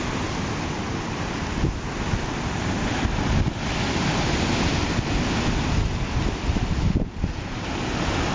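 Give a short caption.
Rough sea surf breaking and washing over a rocky shore, a continuous heavy rush, with wind buffeting the microphone.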